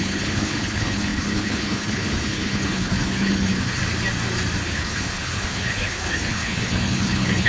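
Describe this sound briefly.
Jeep engine running steadily at low revs as the Jeep crawls over rocks in a creek bed, a low even hum.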